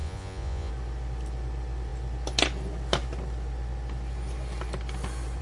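Small hand tools and a plastic radio case being handled on a wooden workbench: two sharp clicks about half a second apart, a few seconds in, over a steady low hum.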